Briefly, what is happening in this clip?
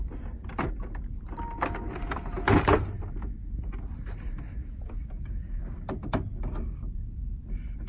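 Plastic clicks and knocks of an HP OfficeJet 5255 inkjet printer's ink-access door and cover being lifted open and handled.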